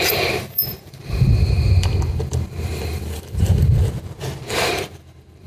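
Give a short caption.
Hands working over a ZF 6HP28 automatic transmission valve body: irregular scraping and rubbing of metal parts and handling noise.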